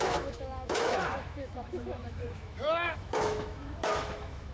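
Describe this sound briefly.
Hand weapons striking shields and each other in mock medieval combat: about ten sharp, irregular blows, with some voices between them.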